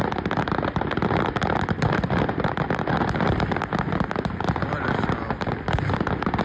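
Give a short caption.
Loud, dense fireworks barrage: many aerial shells bursting in rapid, overlapping booms without a pause.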